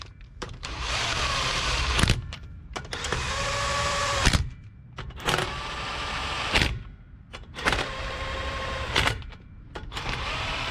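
A cordless power tool running lug nuts onto the studs to snug a wheel spacer against the hub, not torqued down. It makes five short runs of about a second each, its motor whine rising in pitch as it spins up, holding steady, then stopping.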